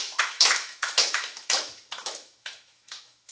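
A small group of people applauding by clapping hands. It starts suddenly and loud, then thins out to a few scattered claps near the end.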